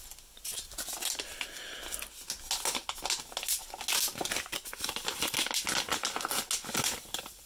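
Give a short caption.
A black plastic mystery-pack pouch being torn open and handled, with crinkling of the pouch and the cards' clear plastic sleeve in irregular bursts.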